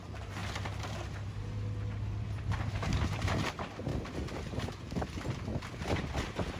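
Case excavator's diesel engine running while its grapple crushes and splinters the wooden framing of an old house: a run of sharp cracks and crunches of breaking timber that gets busier about two and a half seconds in.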